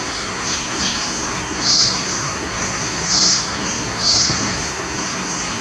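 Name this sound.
bird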